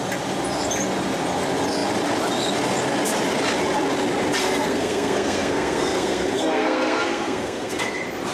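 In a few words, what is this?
freight train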